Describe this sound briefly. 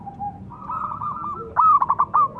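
Several zebra doves (perkutut) cooing, their trilled, staccato calls overlapping and answering one another without pause.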